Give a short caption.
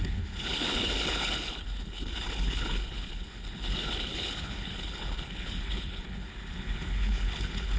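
Snowboard sliding over snow, its base and edges hissing and scraping as it swells and fades through the turns, over a constant low wind rumble on the microphone.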